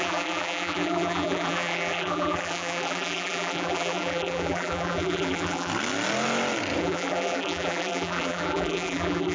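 Mud truck's engine revving hard again and again, its pitch sweeping up and down about once a second.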